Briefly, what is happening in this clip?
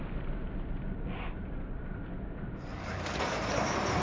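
Sportfishing boat's engines running with a steady low hum, under a hiss of wind and water.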